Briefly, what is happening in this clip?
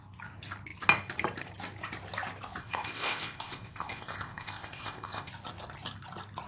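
A dog eating from a bowl: wet lapping and chewing, an irregular run of many quick small clicks and wet sounds.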